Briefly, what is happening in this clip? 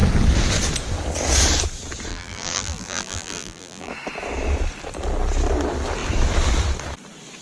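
Wind buffeting a skier's helmet- or chest-mounted GoPro microphone.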